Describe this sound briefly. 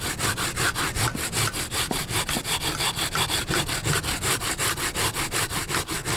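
Coconut flesh being rasped on a wooden hand grater (parutan), in quick, regular strokes.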